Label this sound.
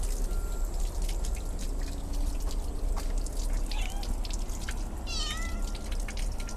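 cat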